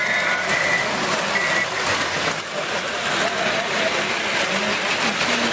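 American Flyer 9900 Burlington Zephyr, an 81-year-old electric toy streamliner on original, oiled equipment, running on three-rail track: a steady running noise of its motor and wheels on the rails.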